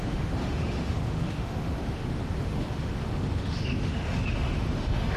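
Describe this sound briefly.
Outdoor background noise with birds chirping in short quick notes.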